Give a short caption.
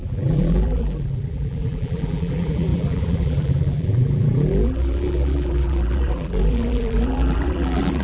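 Side-by-side UTV's engine revving in short bursts as it works through deep mud ruts.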